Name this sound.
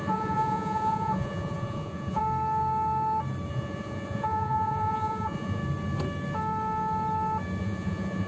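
siren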